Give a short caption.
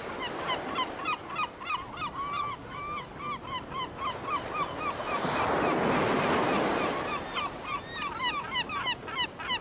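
Baltic Sea surf breaking.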